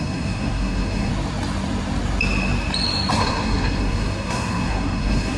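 Badminton rally: two sharp racket-on-shuttlecock hits about two and three seconds in, with brief high squeaks of shoes on the court floor around them and a fainter tap later, over a steady low hum.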